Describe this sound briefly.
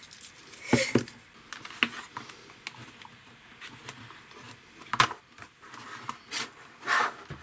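Handling noises of a plastic bottle cap and clear plastic tubing being worked with a hand tool: irregular sharp clicks, taps and short scrapes.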